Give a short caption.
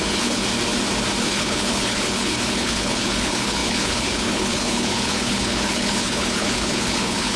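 Steady mechanical hum and hiss, with a constant low drone and no distinct events.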